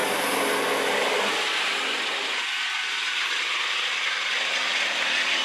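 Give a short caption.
Big-rig semi tractors' diesel engines running at full throttle under heavy load while pulling a weight-transfer sled, a loud steady engine noise.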